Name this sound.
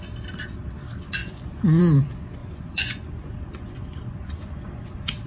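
cutlery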